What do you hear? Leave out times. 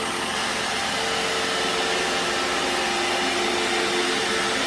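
iRobot Roomba e5 robot vacuum running across a wooden floor: the steady hum and hiss of its motors.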